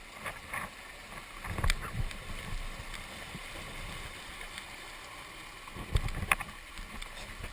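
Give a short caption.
Water splashing and sloshing close to the microphone as a canyoner wades and swims through a gorge pool, in irregular bursts with scattered knocks against the camera.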